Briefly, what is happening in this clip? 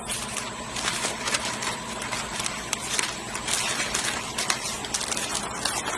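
Vertical form-fill-seal packaging machine running with a steady mechanical noise and a faint constant whine.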